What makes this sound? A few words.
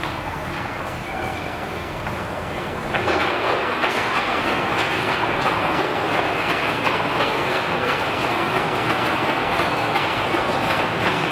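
subway train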